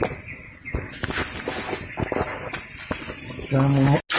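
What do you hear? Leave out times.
Footsteps and rustling through brush and undergrowth, heard as scattered faint crackles and snaps over a steady high hiss.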